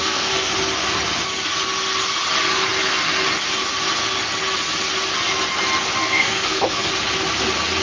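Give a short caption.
Large vertical band saw running and cutting through timber boards: a steady hiss of the blade in the wood over the constant hum of the machine.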